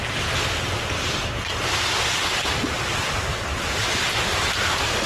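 Wind blowing through the bare woods, a rushing hiss that swells and eases every couple of seconds, with a few faint clicks.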